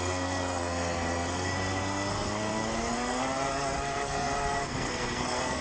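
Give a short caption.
Rotax Max 125cc single-cylinder two-stroke kart engine (Minimax class) at racing speed. It revs up steadily along each straight and drops sharply when the driver lifts for the corners, several times over.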